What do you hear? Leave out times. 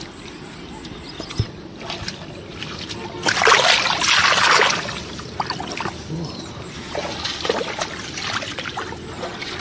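Shallow muddy water splashing and sloshing as hands grope through it.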